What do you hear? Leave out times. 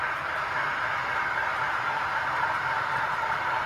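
A model Colas Class 60 diesel locomotive, 60087, running slowly and steadily as it creeps up to buffer onto its train of steel wagons.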